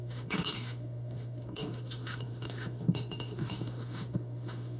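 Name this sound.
chewing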